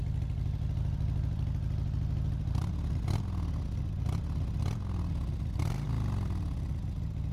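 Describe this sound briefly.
Harley-Davidson V-twin motorcycle engine running under way on a ride. The engine note dips and recovers with throttle changes.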